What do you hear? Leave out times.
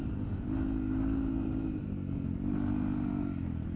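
Yamaha WR155 dirt bike's single-cylinder four-stroke engine running under constantly changing throttle. Its pitch rises and falls.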